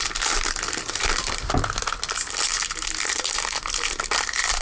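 Foil wrapper of a 2021 Bowman Draft baseball card pack crinkling and crackling as it is pulled open by hand, with a couple of louder crackles early on and near two seconds in.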